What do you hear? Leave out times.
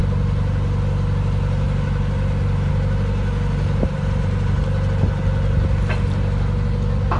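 A narrowboat's engine running steadily at an even cruising speed.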